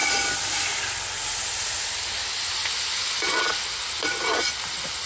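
Sliced onions sizzling steadily in hot oil in a large metal pot. A perforated steel ladle stirs them and several times clinks and rings against the pot, once near the start and several times in the second half.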